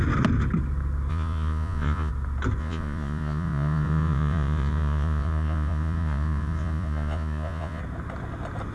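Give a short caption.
Fire ladder truck's diesel engine running as the truck moves slowly, its pitch rising and falling with the throttle.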